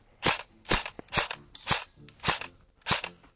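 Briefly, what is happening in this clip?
Airsoft gun firing single shots in quick succession.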